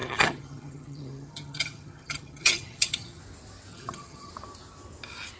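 Scattered light clinks and taps of a metal spoon against a ceramic bowl, with a plastic funnel and plastic bottles being handled, over a faint low hum. The taps come several times a second early on and thin out later.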